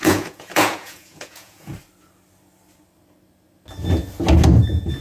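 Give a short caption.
Plastic food containers being handled on a kitchen counter.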